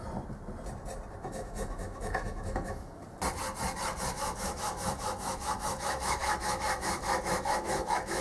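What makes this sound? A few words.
metal file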